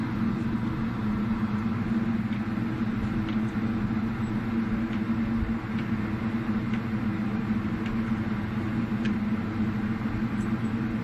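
Steady low mechanical hum, typical of an indoor firing range's ventilation fans, with a few faint clicks scattered through it.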